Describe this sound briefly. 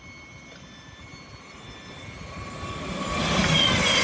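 Electric multiple-unit passenger train passing close on the line.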